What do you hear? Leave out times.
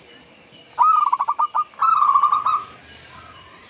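Zebra dove (perkutut) cooing.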